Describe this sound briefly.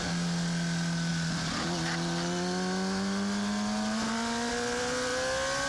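Racing motorcycle's engine at high revs, heard from a camera on its fairing with heavy wind rush.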